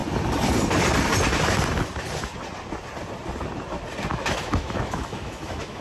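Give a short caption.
Passenger train in motion, its coach wheels clattering over rail joints and points along with the rumble of the running train.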